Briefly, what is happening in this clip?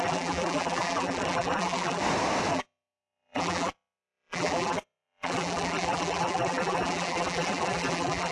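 Waterfall: white water rushing down over rocks in a steady roar of noise.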